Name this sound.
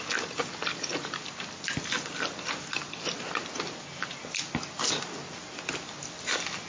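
chewing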